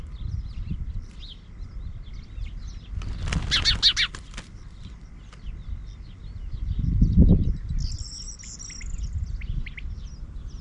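Small wild birds chirping and twittering, with a loud flurry of wing flapping and calls about three seconds in and a short high trill near the end. Wind buffets the microphone in low gusts.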